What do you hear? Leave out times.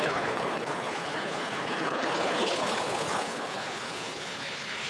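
Small waves washing onto a sandy beach.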